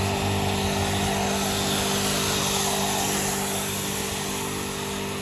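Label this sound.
pressure washer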